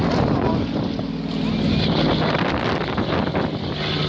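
Single-engine piston propeller aircraft flying past overhead, a steady engine drone, with wind buffeting the microphone.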